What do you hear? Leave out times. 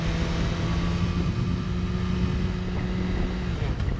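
BMW S1000RR inline-four engine running at steady cruising revs.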